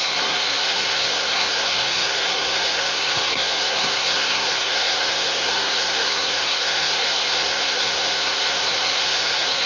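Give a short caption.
Steady, unchanging hiss with a few faint steady hum tones under it.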